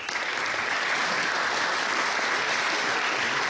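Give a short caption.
Audience applause: near silence.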